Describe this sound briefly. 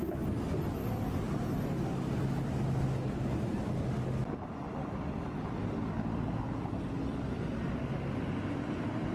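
City buses running through street traffic, their engines humming, with the engine note rising and falling as a bus pulls away.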